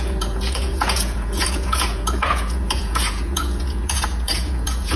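A utensil clicking against a bowl as diced carrot and potato are stirred into a chickpea-flour batter: irregular light clicks, several a second, with one sharper click about two and a half seconds in.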